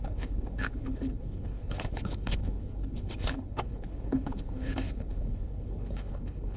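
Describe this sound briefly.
Cardboard and paper packaging being handled on a wooden table: scattered light taps, scrapes and rustles, over a low steady hum.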